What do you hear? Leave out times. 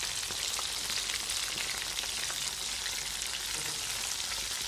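Breaded fish fingers frying in hot oil, a steady sizzle, with a spatula stirring and turning them in the pan.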